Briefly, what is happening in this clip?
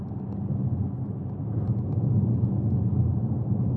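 Steady cabin noise of a car driving on an open road: engine and tyre rumble, constant and low.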